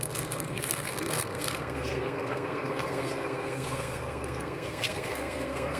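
City bus engine running steadily while the bus drives, heard from inside the passenger cabin, with a few light knocks and rattles.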